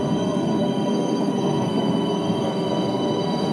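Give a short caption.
Black Hawk flight simulator running: a steady mechanical rush with several steady, high whining tones over it.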